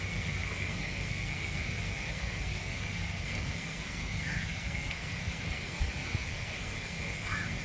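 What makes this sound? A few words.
rain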